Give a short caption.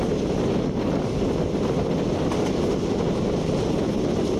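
Indian Railways ICF passenger coach running at speed through a station, a steady rumble of wheels on rail with clicks over rail joints.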